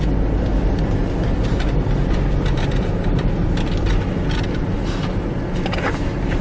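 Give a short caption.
Car driving slowly along a dirt road, heard from inside the cabin: a steady rumble of engine and tyres, with scattered small clicks and knocks.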